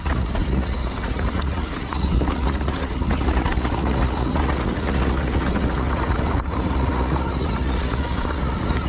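Mountain bike riding down a rough, rocky trail: a steady low wind rumble on the microphone, with tyres rolling over rock and a constant stream of sharp clicks and rattles from the bike.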